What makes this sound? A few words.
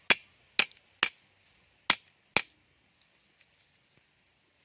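knife chopping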